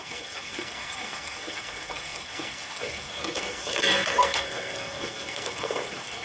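Three-train cuckoo clock ticking quietly. About three and a half seconds in comes a cluster of clicks and a few short ringing notes as its hands are turned by hand, and a single sharp click near the end.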